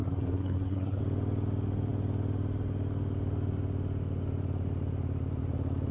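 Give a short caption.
KTM 1190 Adventure's V-twin engine through an Akrapovic exhaust, running at steady cruising revs.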